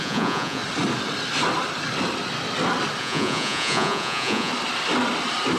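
MÁV class 424 4-8-0 steam locomotive working: a steady beat of exhaust chuffs, somewhat under two a second, with a hiss of steam.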